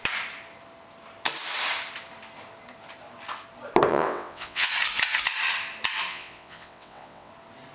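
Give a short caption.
Tokyo Marui Foliage Warrior gas blowback airsoft pistol firing.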